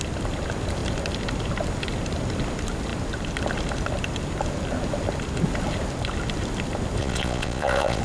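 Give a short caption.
Underwater ambience heard through a submerged camera: a steady, muffled low rush of water with many faint scattered clicks and crackles.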